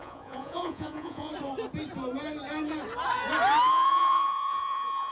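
Crowd chatter and voices at an indoor party, briefly cut off just after the start. About three and a half seconds in, one voice slides up into a long high held cry that lasts about two seconds over the crowd.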